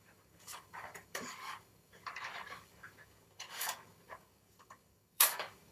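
Scuffing and rustling as a matchbox is handled, then a match struck once near the end, flaring into flame.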